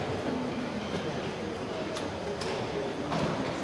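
Indistinct murmur of voices and shuffling in a large reverberant gym, with a few faint clicks; the band is not playing.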